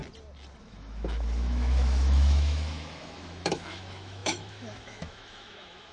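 A passing car swells and fades about one to three seconds in, the loudest sound here. A few sharp metallic clicks and knocks come from a car's scissor jack and its crank handle as it is worked.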